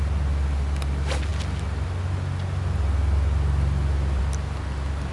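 Steady low outdoor rumble, with a single faint tick a little under one and a half seconds in.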